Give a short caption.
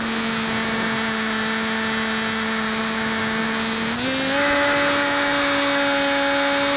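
Electric motor and propeller of a Bixler RC foam plane whining steadily, as picked up by the onboard keychain camera.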